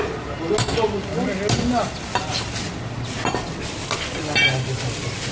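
A butcher's blade striking a wooden chopping block while cutting goat meat, in about seven sharp, irregular knocks.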